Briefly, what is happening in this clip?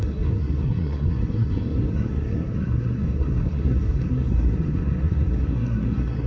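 An Airbus A320-214's CFM56 engines at takeoff thrust, heard inside the cabin from a window seat over the wing: a loud, steady engine noise with a deep rumble and several steady whining tones over it. The aircraft rolls down the runway and lifts off late on.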